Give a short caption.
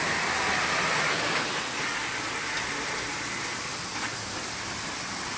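Steady heavy rain hissing.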